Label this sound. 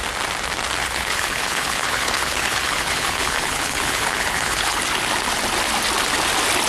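stream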